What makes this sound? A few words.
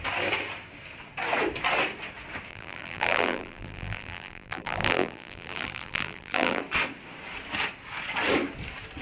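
shovel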